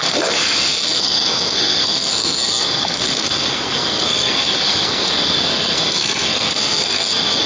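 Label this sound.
insects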